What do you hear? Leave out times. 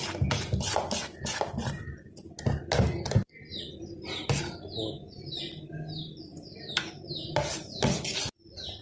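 A metal spoon stirring thick wheat-flour batter in a steel bowl, with irregular clinks and scrapes against the bowl.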